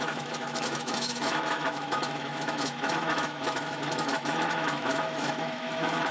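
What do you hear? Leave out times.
Bead roller running, its geared rollers turning a 3-inch steel exhaust tube with a steady whir and fast mechanical rattle.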